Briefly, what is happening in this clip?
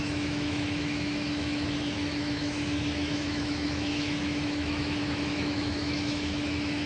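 A 1988 Aschersleben guideway grinding machine running, its grinding head working on a workpiece: a steady machine hum with one constant tone, under an uneven grinding hiss.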